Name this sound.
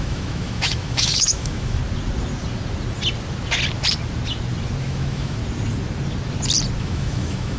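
starling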